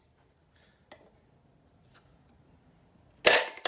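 Claw hammer striking a solid steel punch set on the crank end inside the flywheel of a 9.8 hp Tohatsu outboard, to knock the flywheel loose from the crankshaft. A few light taps, then two sharp ringing metal blows near the end.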